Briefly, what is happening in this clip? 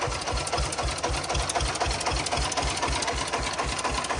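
Công nông farm truck's single-cylinder diesel engine running under load as the truck drives across a field.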